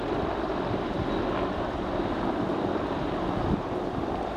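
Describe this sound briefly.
Several AH-64 Apache helicopters flying overhead in formation: a loud, steady rotor and engine drone with a low hum underneath that holds throughout.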